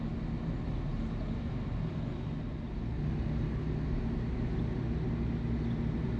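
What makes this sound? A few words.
motor grader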